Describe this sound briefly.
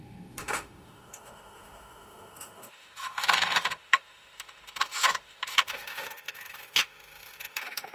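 Clinking, clicking and scraping of metal parts on the cast-iron head of a Tauco DP220 drill press as its threaded clamp bolt and handle are worked loose and handled. The sounds are irregular.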